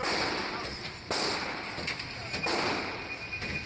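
Three gunshots, spaced roughly a second or more apart, each followed by a short echoing tail in an indoor range.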